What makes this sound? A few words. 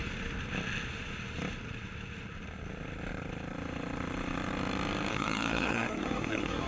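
dirt bike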